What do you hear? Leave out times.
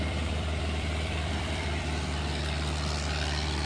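Sonalika 750 tractor's diesel engine running steadily under heavy load while pulling a 22-disc harrow.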